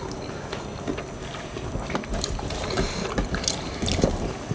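Wet eating sounds of people eating with their hands: chewing and mouth clicks, with scattered light ticks of fingers picking through rice and noodles.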